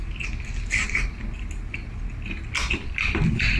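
A person eating seafood boil by hand: a series of short, wet smacking and sucking mouth sounds, busiest in the last second and a half.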